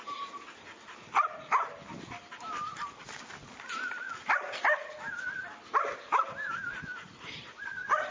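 Young kelpie working sheep, barking in quick pairs four times, with thin wavering whines in between. It is the forcing bark a yard dog uses to move sheep.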